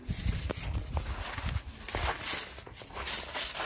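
Footsteps in slide sandals on a wet tiled and concrete floor, an uneven series of soft thuds with a few sharp knocks.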